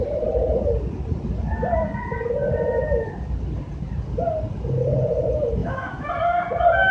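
Night-time nature sounds: a low, arching call repeating about every second, with higher chirping calls joining in twice, the second time loudest near the end.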